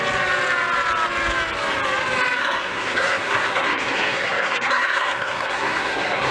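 Several 600cc supersport racing motorcycles at high revs. Their overlapping engine notes fall slowly in pitch as they pass and draw away.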